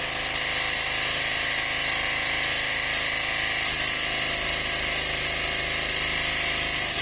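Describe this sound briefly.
Single-cylinder Briggs & Stratton 6.5 hp petrol engine running steadily on an 18-tonne hydraulic log splitter as logs are split, its note shifting slightly a few times, with a couple of sharp knocks.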